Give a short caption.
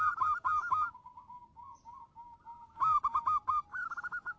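Zebra dove (perkutut) cooing.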